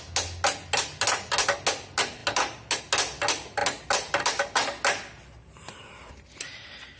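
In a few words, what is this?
hammer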